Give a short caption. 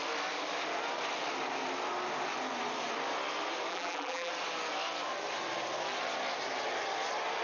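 A field of 360 winged sprint cars racing on a dirt oval: several 360-cubic-inch V8 engines revving at once, their overlapping pitches wavering up and down as the cars lift for the turns and get back on the gas.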